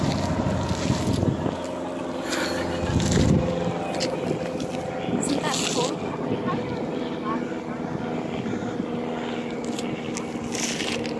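A steady engine drone with gusts of wind buffeting the phone's microphone, the loudest gust about three and a half seconds in.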